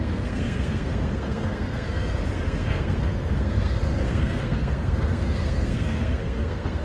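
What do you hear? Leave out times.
Double-stack intermodal freight train's container-laden well cars rolling past at close range, a steady low rumble and rattle of car bodies and steel wheels on the rails.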